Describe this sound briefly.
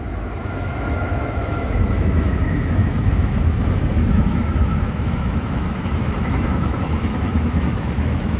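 Freight train rolling past.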